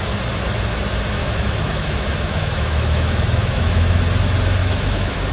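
Hot air rework gun blowing steadily onto a motherboard component to melt its solder, a constant airy rush with a low hum underneath.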